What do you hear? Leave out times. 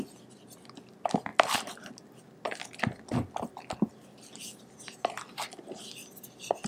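Silicone spatula folding egg yolks and vanilla paste into meringue in a glass bowl: irregular soft, wet strokes with scrapes against the glass.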